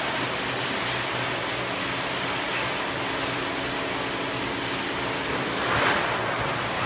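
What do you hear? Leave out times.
Large injection molding machine for HDPE pipe fittings running.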